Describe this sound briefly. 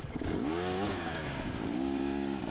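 KTM 250 dirt bike engine running under load, its pitch rising and falling again and again with throttle and gear changes, over a steady rushing noise.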